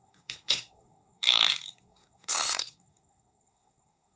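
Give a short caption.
Slime being squeezed out of a rubber balloon into a stainless steel bowl.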